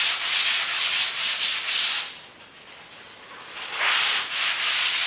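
Sandpaper rubbed back and forth by hand on the filler-patched rear panel of a 1966 Chevy pickup's cab, in quick strokes several a second. The sanding stops for about a second and a half midway, then starts again.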